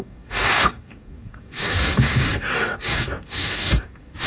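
Breath blown into a small BilletSpin metal keychain whistle: five short, hissy rushes of air with no clear whistle tone. The whistle is not being made to sound.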